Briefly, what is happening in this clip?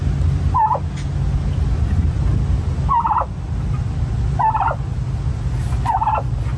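A tom turkey gobbling repeatedly.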